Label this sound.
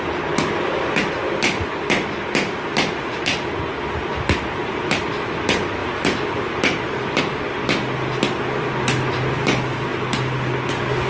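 ticking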